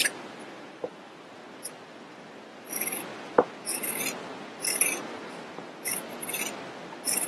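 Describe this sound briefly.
Scissors snipping through embroidery fabric.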